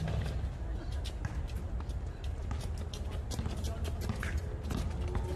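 Outdoor basketball game: a basketball bouncing and players' shoes striking the hard court give irregular thuds and slaps, over a steady low rumble with faint distant voices of players.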